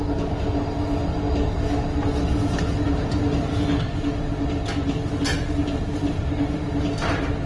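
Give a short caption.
Steady machinery hum and rumble with a constant low tone.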